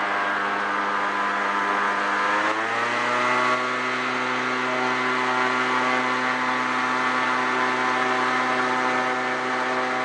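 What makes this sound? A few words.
airboat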